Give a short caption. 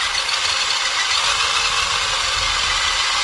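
WLtoys A959 RC buggy's electric motor and drivetrain whirring under throttle in three long runs with short breaks between, the pitch gliding up and down as the throttle changes.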